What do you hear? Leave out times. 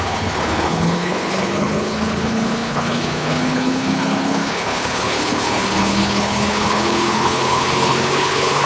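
6-litre LY6 iron-block V8 with an aftermarket cam and long-tube headers on a chassis dyno.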